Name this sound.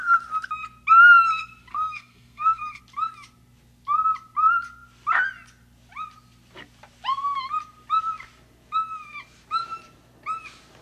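chimpanzee, frog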